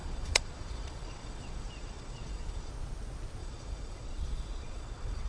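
Wind buffeting the microphone as a steady low rumble. There is a single sharp click about half a second in, and a few faint high chirps follow soon after.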